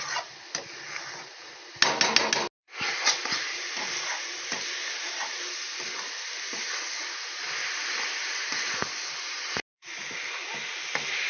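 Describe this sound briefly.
Flat metal spatula scraping and stirring a grated coconut and sugarcane jaggery mix in a metal kadai, with steady sizzling from the hot pan.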